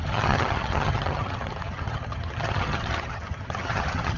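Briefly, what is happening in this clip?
Heavy rain falling steadily on an umbrella and wet pavement.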